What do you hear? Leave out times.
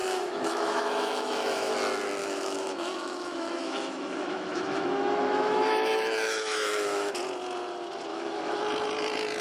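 Charger division stock cars running laps on a short paved oval, their engine pitch rising and falling over and over as they accelerate down the straights and lift for the turns, growing louder as they pass.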